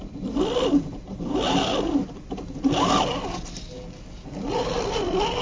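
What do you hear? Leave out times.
Electric motor and gear drive of a Boomracing Defender 110 RC crawler whining, rising and falling in pitch several times as it works over tree roots under changing throttle.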